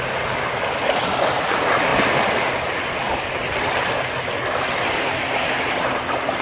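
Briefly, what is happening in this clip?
Wind on the microphone over lapping lake water.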